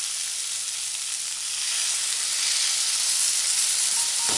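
Soya chunks and onion masala sizzling in a hot nonstick pan. The sizzle grows stronger about two seconds in as water is poured in. A single knock near the end.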